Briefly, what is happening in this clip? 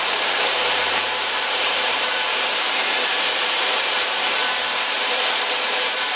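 Angle grinder with a flap disc running steadily as it grinds down two protruding bosses in a table saw's throat-plate recess.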